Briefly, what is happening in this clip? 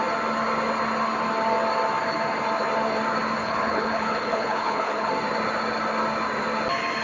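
JetX-80V3 80 mm water-jet thruster running: a steady motor whine over the rush and splash of its jet churning the water.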